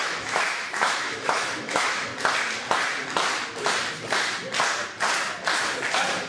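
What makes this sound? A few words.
audience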